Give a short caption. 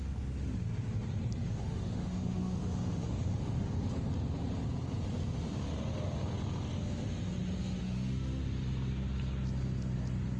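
Car engine and road noise heard from inside the cabin while driving: a steady low engine hum over a rushing of tyres and wind, the hum fading and coming back a couple of times as the engine speed changes.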